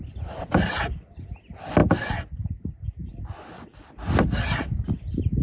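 Kitchen knife slicing through firm peeled produce on a wooden cutting board: about four rasping cuts, each ending in a sharp knock of the blade on the board.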